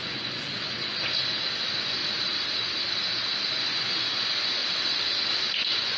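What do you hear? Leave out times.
Steady rain during a thunderstorm.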